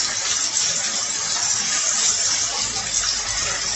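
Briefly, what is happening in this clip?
Chopped tomatoes, bell peppers and onion sizzling in a nonstick frying pan over high heat, a steady hiss, while a silicone spatula stirs them.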